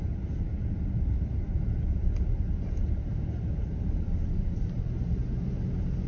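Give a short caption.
Steady low rumble of a car driving slowly along a paved road, engine and road noise heard from the vehicle carrying the camera.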